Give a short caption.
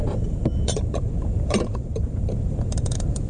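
3/8-inch-drive ratchet clicking in short runs as it turns an oil filter socket to torque down a new spin-on oil filter, over a steady low rumble.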